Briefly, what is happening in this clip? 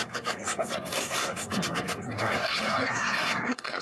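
Scratching and rubbing on a cardboard box: an irregular run of short rasping scrapes.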